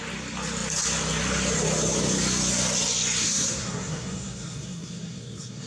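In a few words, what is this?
vehicle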